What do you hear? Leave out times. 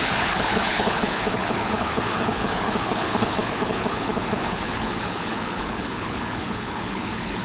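Boeing 747-200 jet engines running with the aircraft on the ground.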